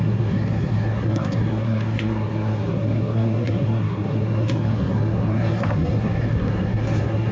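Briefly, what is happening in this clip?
Vehicle engine idling steadily, with a few sharp clicks and clinks over it.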